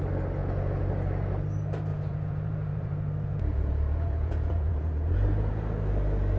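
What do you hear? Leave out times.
Komatsu bulldozer's diesel engine running as it pushes soil.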